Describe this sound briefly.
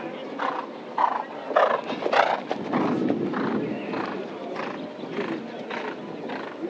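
A show-jumping horse's hoofbeats at the canter on turf.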